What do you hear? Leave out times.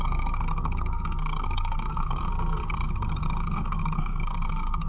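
A rigid inflatable boat's engine running at a steady speed, heard from on board as a constant hum with a steady pitch.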